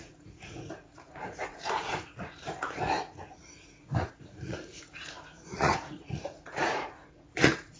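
A Greater Swiss Mountain Dog and a German Shepherd puppy play-fighting, making short, irregular dog noises and breaths in bursts. The loudest burst comes near the end.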